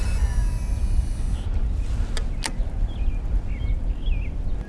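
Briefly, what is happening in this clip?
A cast with a baitcasting rod and reel: a swish.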